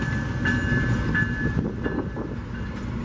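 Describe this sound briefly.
Double-stack container freight train rolling past with a steady low rumble and repeated clacks of steel wheels over rail joints.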